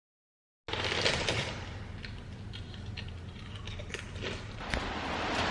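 After about a second of dead silence, rain falling outdoors: a steady hiss with scattered patters and drips that grows slowly louder.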